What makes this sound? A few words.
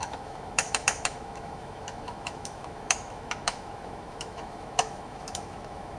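ratchet wrench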